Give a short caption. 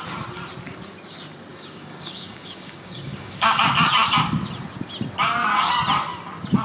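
Goose-like honking bird calls.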